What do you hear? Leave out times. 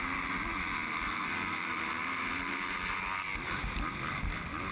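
A pack of motocross dirt bikes revving at the starting gate.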